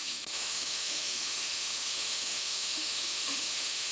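Potato chunks sizzling in hot oil in a wok, stirred with a metal spatula. The sizzle grows louder about half a second in and then holds steady.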